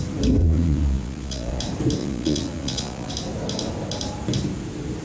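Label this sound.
wire contact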